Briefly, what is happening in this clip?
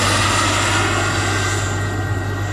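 Turbine-powered RC scale model Aérospatiale SA-315B Lama helicopter in flight: a steady high turbine whine over the rotor sound.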